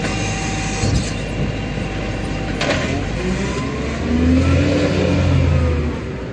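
Side-loading garbage truck's diesel engine running, with a few sharp clanks from the lifting gear as the arm comes down. About four seconds in, the engine revs up as the truck pulls away, then fades.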